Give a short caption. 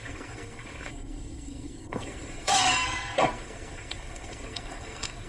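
Brown stew fish simmering in a stainless steel pan on a gas burner, a steady soft bubbling hiss.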